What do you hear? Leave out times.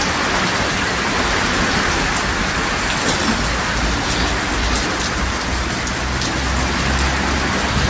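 Heavy cyclone rain pouring steadily.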